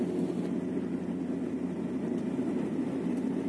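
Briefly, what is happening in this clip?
Cabin noise of a SpiceJet Bombardier Q400 turboprop airliner in flight: the engines and propellers make a steady drone with a low, even hum, heard from inside the cabin.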